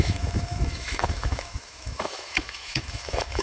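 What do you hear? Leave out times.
Wind rumbling on the microphone, with faint voices or short calls coming and going and scattered light clicks.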